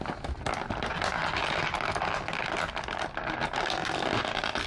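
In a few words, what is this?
plastic packaging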